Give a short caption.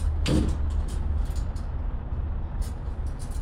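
Roosevelt Island Tram aerial cable-car cabin running along its cables, a steady low rumble heard from inside the cabin.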